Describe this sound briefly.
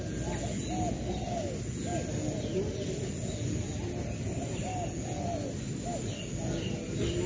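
Spotted dove cooing repeatedly in short, arched coo notes, over a steady low background rumble.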